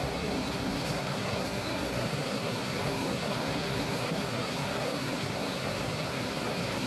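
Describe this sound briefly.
Steady rushing of water flowing at a dam.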